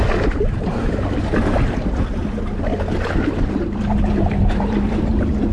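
Wind rumbling on the microphone aboard an inflatable boat at sea, with a few light knocks. A steady low hum comes in about three and a half seconds in.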